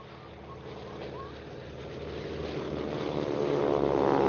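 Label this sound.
propeller aircraft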